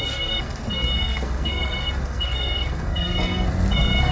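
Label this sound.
reversing alarm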